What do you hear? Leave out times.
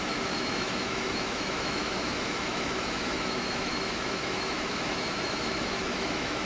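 Air-conditioning plant room machinery running: a steady, even drone with several constant whining tones on top that do not change.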